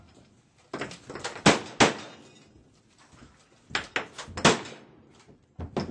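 A string of gunshots from a cowboy action shooter: sharp single reports at irregular spacing, two close together about one and a half seconds in and two more between three and a half and four and a half seconds in.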